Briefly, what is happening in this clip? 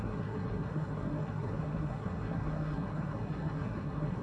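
A pickup truck's engine running, the sound changing abruptly several times.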